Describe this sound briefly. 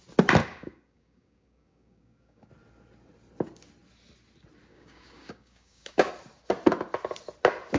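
Cardboard camera packaging handled on a countertop.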